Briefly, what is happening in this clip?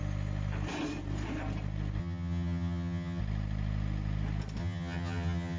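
2005 John Deere 110 tractor loader backhoe's diesel engine running steadily as the front loader is raised and the bucket tilted.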